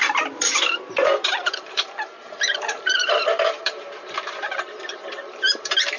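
Steel pots and a wooden rolling pin clattering and knocking against the stone counter and marble rolling board, with a sharp knock about a second in. Short high squeaky chirps come in among the knocks.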